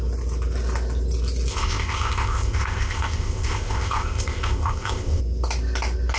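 A spoon scraping and clicking against a bowl as a thick, creamy dressing is stirred and spooned out, with a few sharper clicks near the end, over a steady low hum.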